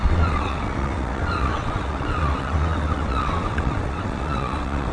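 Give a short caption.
A flock of birds calling.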